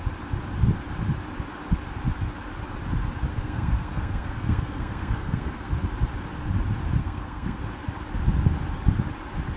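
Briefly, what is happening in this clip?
Steady background hum and hiss with irregular low rumbling, like air moving across a microphone.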